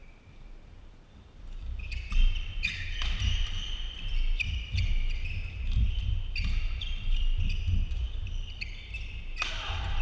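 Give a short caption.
Badminton doubles rally: shoes squeaking in short high chirps on the court, sharp racket strokes on the shuttlecock, and players' feet thudding.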